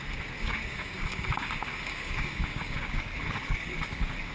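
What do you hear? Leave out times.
Fast, choppy river water rushing and splashing around a moving canoe, with scattered small knocks and slaps against the hull.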